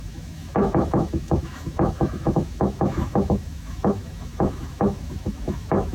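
Irregular light taps and knocks, about twenty in quick uneven clusters, as a fine paintbrush dabs against a stretched canvas. The taps thicken from about half a second in, and a last sharp one lands at the very end.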